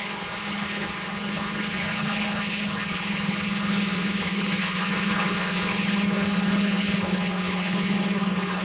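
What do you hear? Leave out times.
Diatone White Sheep quadcopter's four 650 kV brushless motors and propellers humming steadily in flight, a low buzz with many overtones.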